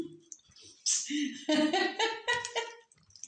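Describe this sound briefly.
People eating rice and fish curry by hand from steel plates, with chewing and the squish of rice being mixed.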